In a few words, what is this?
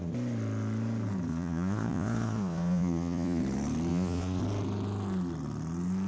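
race car engine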